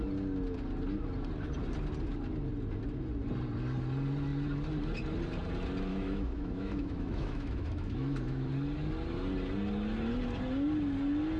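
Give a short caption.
Nissan Patrol with a Nissan Skyline engine, heard from inside the cab as it drives hard over rough off-road ground. The engine revs rise and fall again and again, with knocks and rattles over the bumps.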